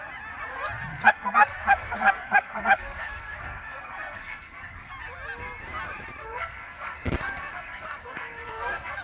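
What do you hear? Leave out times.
A large flock of geese calling continuously in a dense chorus of honks.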